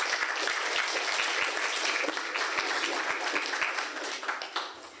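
Audience applauding, many hands clapping at once; it thins out and dies away near the end.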